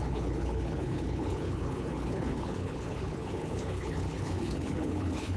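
Water running steadily from a wall tap into a steel tumbler, with a steady low hum underneath.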